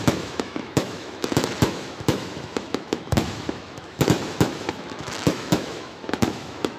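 Aerial fireworks shells bursting in quick, irregular succession: two or three sharp bangs a second, varying in loudness.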